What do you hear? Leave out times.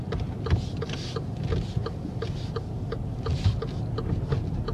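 Steady engine and road noise inside a moving car's cabin.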